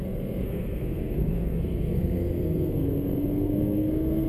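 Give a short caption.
Subaru BRZ's flat-four engine and road noise heard from inside the cabin while being driven hard.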